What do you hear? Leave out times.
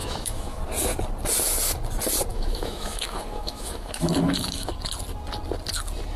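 Close-miked chewing of a mouthful of fried squid and chili peppers with rice: a string of wet mouth clicks and short crunches.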